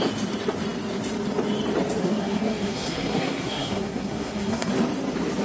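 Steady engine and road noise heard inside a moving minibus cabin.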